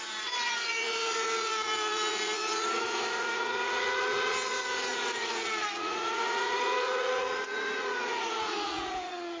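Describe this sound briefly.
A few wooden knocks as boards are handled.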